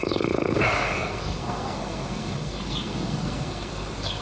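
A man's short, low, creaky 'mmm' of hesitation with lips closed in the first second, then faint room hiss with a few brief high chirps spaced a second or more apart.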